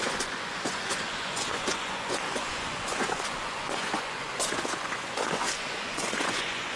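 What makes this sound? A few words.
footsteps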